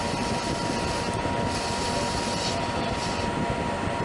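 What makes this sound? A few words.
lathe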